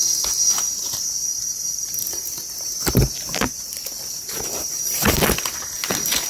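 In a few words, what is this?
leaf rustle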